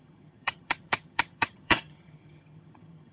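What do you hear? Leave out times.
Light, rapid metallic taps with a small tool while a part of a Mercedes-Benz blower motor is tapped into place.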